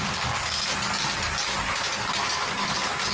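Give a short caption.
Model train running on the layout track: the Jouef 231 K 8 steam locomotive and its coaches make a steady rattle with irregular sharp wheel clicks over the rail joints, growing fainter as the train moves away.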